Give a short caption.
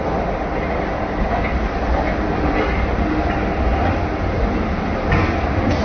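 Long metro-station escalator running: a steady low mechanical rumble from its drive and moving steps, with a few light clicks.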